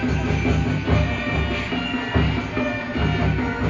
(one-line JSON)
{"title": "Sanzhong District, New Taipei City - Traditional temple festivals", "date": "2012-11-04 09:53:00", "latitude": "25.08", "longitude": "121.48", "altitude": "7", "timezone": "Asia/Taipei"}